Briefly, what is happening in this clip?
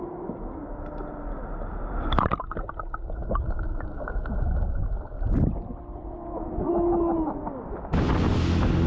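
Muffled, underwater-sounding audio: gurgling water with long wavering tones that bend up and down, and two sharp knocks.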